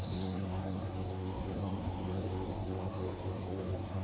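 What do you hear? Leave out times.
Steady low hum under a steady high-pitched hiss: background noise with no distinct sound.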